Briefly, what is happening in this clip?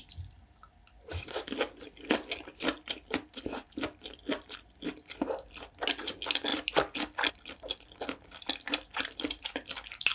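Close-miked chewing of soy-marinated raw shrimp: dense, rapid, wet mouth clicks and squishes.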